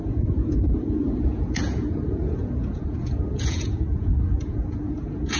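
Ceremonial guards working their rifles through the manual of arms: a sharp click about one and a half seconds in, then two short swishes of hands and rifles. A steady low rumble runs underneath.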